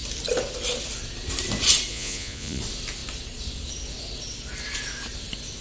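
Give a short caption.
Young kittens mewing.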